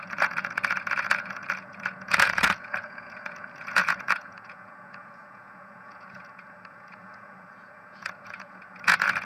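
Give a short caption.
Handlebar-mounted camera rattling and knocking as the bicycle rolls over paving, over a steady muffled rumble of tyres and wind.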